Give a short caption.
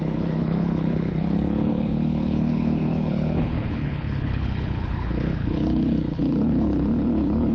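Dirt bike engine running under load on a trail, its pitch rising and falling constantly with the throttle.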